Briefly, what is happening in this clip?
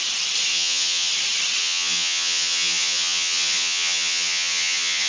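Marinated chicken pieces sizzling in hot oil in a frying pan, a steady hiss throughout.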